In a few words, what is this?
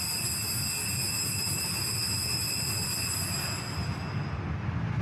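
bell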